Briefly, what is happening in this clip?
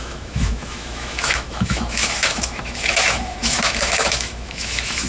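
Typing on a Das Keyboard mechanical keyboard: runs of quick key clicks with pauses between.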